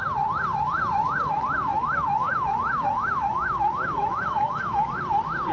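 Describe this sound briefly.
Police car siren in a fast yelp.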